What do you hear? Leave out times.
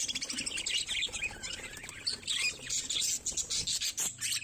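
A flock of budgerigars chattering: many birds calling at once in a continuous stream of short, high chirps and warbles.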